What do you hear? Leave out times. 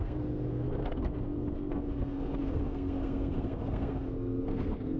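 Speedboat outboard motor running at speed, its steady drone slowly sagging in pitch.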